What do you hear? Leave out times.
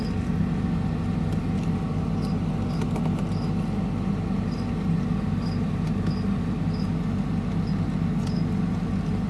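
A steady low hum.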